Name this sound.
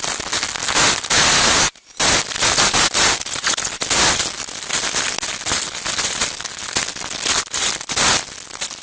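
fabric rustling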